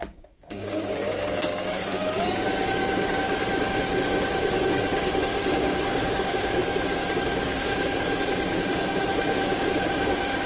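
Silvercrest (Lidl) electric sewing machine sewing a straight stitch through folded fabric. It starts about half a second in, speeds up over the next two seconds, then runs at a steady speed with rapid, even needle strokes; it is nice and quiet.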